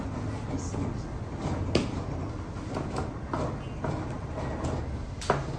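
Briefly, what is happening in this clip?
Steady low rumble of a bakery's bread oven burner, with several sharp knocks and clatters as trays and dough are handled.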